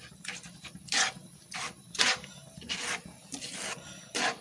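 Spatula stirring and scraping a thickening egg mixture in a pan over low heat, as the eggs set. Faint short scrapes come irregularly, about one every half second to a second.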